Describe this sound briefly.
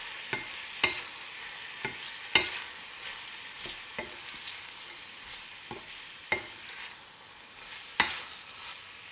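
Wooden spoon stirring and tossing spaghetti in a stainless steel frying pan, the sauce sizzling steadily underneath.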